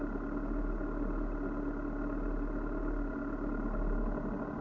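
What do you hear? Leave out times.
Vehicle engine idling steadily.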